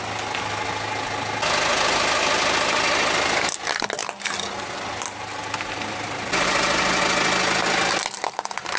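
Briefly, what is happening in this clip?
A car's engine idling while its tyre rolls over small plastic toys and crushes them.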